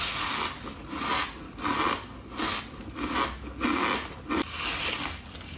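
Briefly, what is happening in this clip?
Crushed and powdery ice being bitten and chewed close to the microphone: a steady run of crisp crunches.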